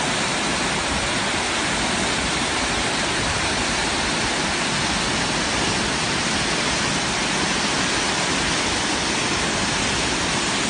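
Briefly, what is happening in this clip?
River water pouring over a stepped concrete weir and running through rapids.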